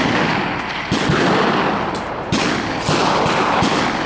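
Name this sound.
rifle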